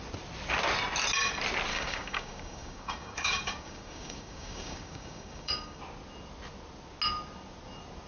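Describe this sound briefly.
Brush clinking against a ceramic ink dish as the brush is dipped and worked against the rim.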